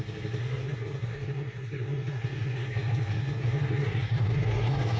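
An engine running nearby with a steady low throb, growing louder about three seconds in.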